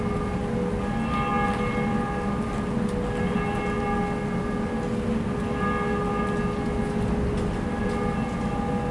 "Winter high noon with Des pas sur la neige and final plane in the time of COVID19": soundscape.
Chapter CL of Ascolto il tuo cuore, città. I listen to your heart, city
Monday December 28th 2020. Fixed position on an internal terrace at San Salvario district Turin, more then six weeks of new restrictive disposition due to the epidemic of COVID19.
Start at 11:44 a.m. end at 00:21 p.m. duration of recording 40’53”